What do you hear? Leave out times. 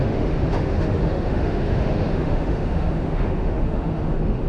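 Cordless battery blower running steadily, blowing air onto the glowing wood embers of a hearth grill to fan the fire.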